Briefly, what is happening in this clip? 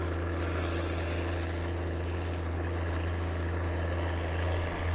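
Diesel engine of a Case IH 535 HD Steiger articulated four-wheel-drive tractor running steadily under heavy load, pulling a wide vertical tillage tool through the soil.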